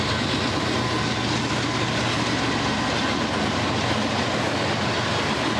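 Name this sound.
freight train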